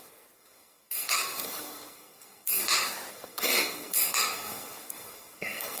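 A string of sharp clicks and clinks, about eight in all, some in quick pairs, each ringing out briefly.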